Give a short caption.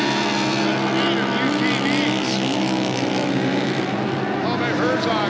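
Several UTV race engines running hard together, their pitch climbing and falling as they rev and shift.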